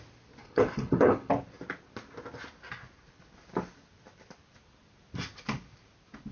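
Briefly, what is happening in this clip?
Kitten playing at the curtains: a series of short bumps, scrabbles and rustles as it jumps and paws at the fabric and the wall.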